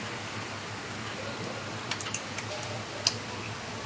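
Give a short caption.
A handful of short, light clicks and ticks from a plastic water bottle being handled at a wall-mounted water purifier's tap, over a steady hiss and low hum.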